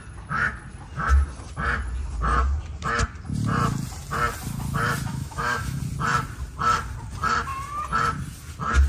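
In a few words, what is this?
cavy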